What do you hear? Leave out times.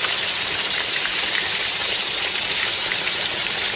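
Cornmeal-breaded fish fillets deep-frying in hot oil in a cast iron skillet: a steady, dense sizzle with small pops and crackles scattered through it.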